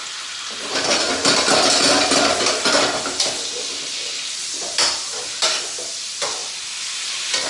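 Chicken pieces sizzling as they stir-fry in a wok, with a metal utensil scraping and tossing them, busiest between about a half and three and a half seconds in. Sharp clinks of metal on the wok come at the start and a few times later.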